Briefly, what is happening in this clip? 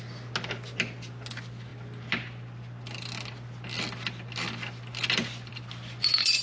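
Hand ratchet and metal tools clicking and clinking in single sharp strokes as a 13 mm brake caliper bolt is worked loose.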